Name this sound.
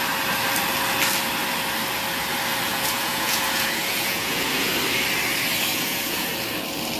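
vacuum cleaner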